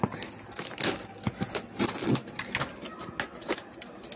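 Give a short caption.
A shipping package being handled and opened by hand: scattered clicks, taps and rustles of cardboard and plastic wrapping.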